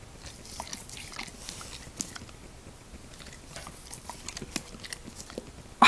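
Dog licking yogurt off a spoon: faint wet tongue smacks and clicks, irregular and repeated. Near the end a brief, louder pitched voice sound.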